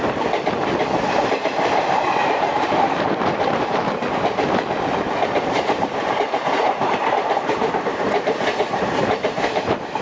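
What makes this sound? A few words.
train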